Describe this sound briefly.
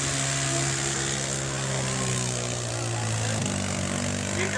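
ATV engine held at high revs while churning through a mud pit. Its pitch sags slowly.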